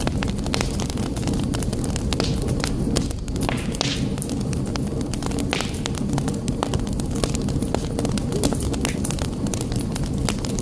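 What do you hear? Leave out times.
Wood log fire burning: a steady low rumble of flames under irregular sharp crackles and pops from the burning logs, a few of them much louder.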